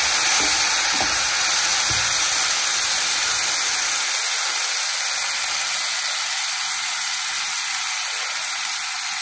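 Spiced sauce mixture sizzling steadily in hot oil in a kadai as it is stirred with a metal slotted spatula, which knocks lightly against the pan a few times in the first couple of seconds.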